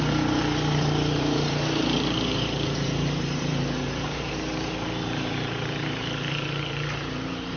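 An engine running steadily in the background, its pitch wavering slightly.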